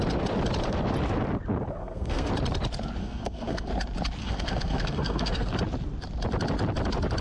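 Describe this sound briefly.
Mountain bike ridden fast down a dusty dirt trail, heard from a bike-mounted action camera: steady wind rush on the microphone mixed with the tyres rolling on dirt and the bike rattling. Several brief lulls break the noise.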